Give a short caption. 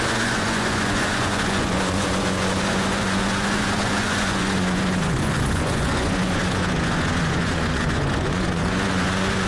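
Classic racing sidecar outfit's engine running hard and very loud.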